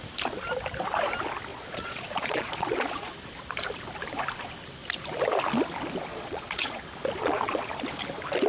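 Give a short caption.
Kayak paddle strokes in river water.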